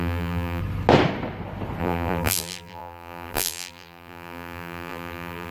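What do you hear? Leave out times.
Five sharp cracks of snap pops (bang snaps) thrown onto concrete.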